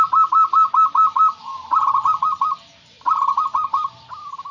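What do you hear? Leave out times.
Zebra dove (perkutut) cooing in repeated phrases of rapid staccato notes.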